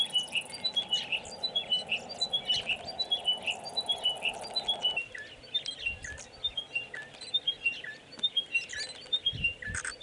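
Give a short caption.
Chiming wedgebill singing: a phrase of short, clear notes stepping down in pitch, repeated over and over without pause.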